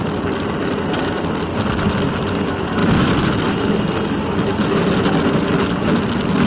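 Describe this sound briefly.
Rail speeder (track motorcar) running along the track.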